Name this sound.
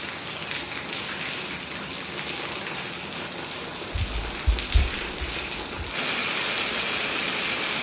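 fountain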